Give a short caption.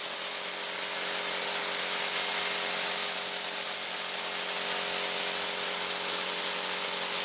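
Compressed-air spray gun hissing steadily as it atomises liquid into a fine mist, with an air compressor running underneath as a steady hum.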